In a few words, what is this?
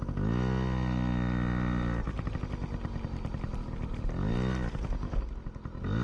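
engine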